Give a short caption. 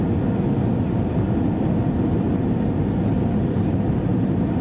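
Steady in-cabin noise of an Airbus A320 in descent: the rush of air over the fuselage and the hum of its CFM56-5B engines, heard from a window seat over the wing. A faint steady whine sits above the low rumble.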